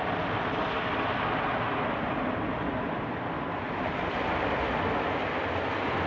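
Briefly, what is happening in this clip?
Kärcher rollover car wash at work, heard from inside the car.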